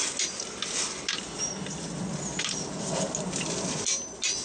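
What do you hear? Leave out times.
Socket wrench tightening flywheel bolts: many sharp metallic clicks and clinks, irregularly spaced, as the socket goes onto each bolt and the wrench is worked.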